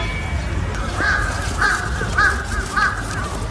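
A crow cawing, several short caws in quick succession starting about half a second in, over a steady low outdoor rumble.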